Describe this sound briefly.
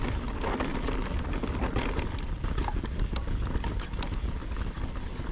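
Mountain bike ridden down a rough dirt trail: tyres running over dirt and stones, the bike rattling with many small knocks, and wind rumbling on the camera microphone.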